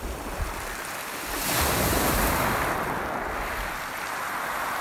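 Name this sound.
waves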